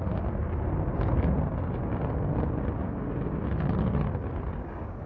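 New Shepard rocket's single BE-3 hydrogen-oxygen engine during ascent, heard from the ground: a steady low rumble with crackling.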